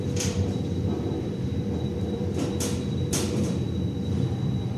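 Elevator car travelling in its shaft: a steady low hum with a faint steady whine, and several short sharp clicks, one about half a second in and a quick group of three around the middle.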